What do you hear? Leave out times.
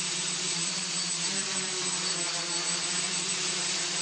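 Quadcopter's electric motors and propellers buzzing steadily in flight, the pitch shifting briefly up and down a few times. A thin, steady high whine sits on top.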